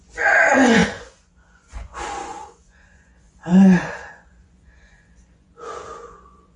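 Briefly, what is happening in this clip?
A man straining through heavy 80 kg barbell bench-press reps.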